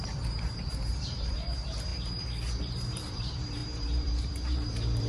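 A steady high-pitched insect trill over a low rumble, with faint rustling of leafy greens being sorted by hand.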